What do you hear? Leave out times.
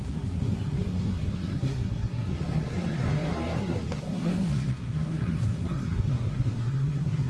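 A procession of large cruiser and touring motorcycles passing one after another, their engines a continuous low drone.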